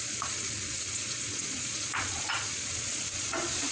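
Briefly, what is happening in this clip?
Button mushrooms sautéing in oil with a tomato-onion masala, sizzling steadily in a frying pan. A spatula stirs them, scraping and tapping against the pan at an irregular beat.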